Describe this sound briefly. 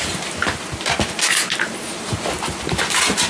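Two Shiba Inu play-fighting and mouthing at each other: an irregular run of quick clicks and scuffles from jaws, claws and bodies, with dog breathing.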